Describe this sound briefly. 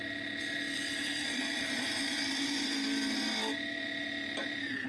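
Wood lathe running with its steady motor whine while a wide flat chisel cuts the spinning wood blank.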